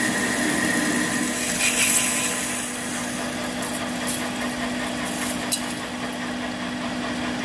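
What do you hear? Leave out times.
Metal lathe running with a steady hum, with a few clicks and knocks as a boring bar is fitted in the tool post.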